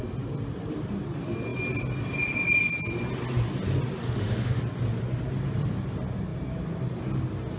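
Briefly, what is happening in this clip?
Freight train of autorack cars rolling past close by, a steady rumble of wheels on rail.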